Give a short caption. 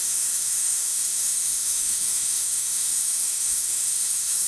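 Band sawmill running.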